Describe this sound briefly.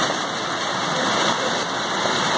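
Hailstorm: hailstones and heavy rain pelting down in a dense, steady patter, with small sharp ticks of stones striking leaves, plant pots and paving.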